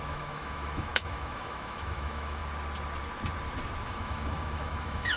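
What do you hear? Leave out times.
Metal ladle stirring sinigang in a nonstick pan.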